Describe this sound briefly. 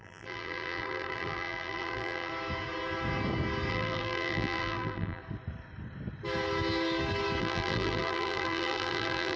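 EMD GP-series ('Geep') diesel freight locomotive's multi-chime air horn sounding long blasts for a grade crossing as it approaches, with short breaks between them. The horn keeps blowing as the locomotive passes close by, joined by the rumble and rattle of the train going past.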